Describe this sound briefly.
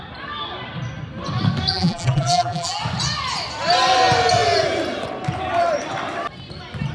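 Indoor basketball game: a ball dribbling with repeated thumps on the hardwood court, under spectators and players shouting and cheering.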